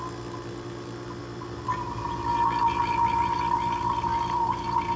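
Refrigeration vacuum pump just switched on and running steadily, with a constant whine, as it pulls a vacuum on an old refrigerator's sealed system through a gauge manifold. About one and a half seconds in, the sound grows louder.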